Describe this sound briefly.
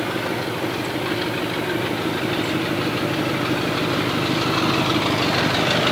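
BR Class 33 'Crompton' diesel locomotive, its Sulzer eight-cylinder engine running as it pulls a train of coaches toward the listener. The engine sound grows steadily louder.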